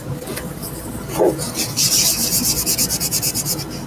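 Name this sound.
paper rubbing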